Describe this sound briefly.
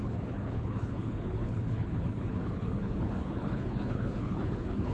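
Steady city street ambience: a low hum under a murmur of background voices from people along the promenade.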